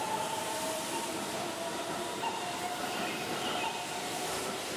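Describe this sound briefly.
Keihan 13000 series electric commuter train running past along a station platform: a loud rushing noise of wheels and air with a faint whine on top.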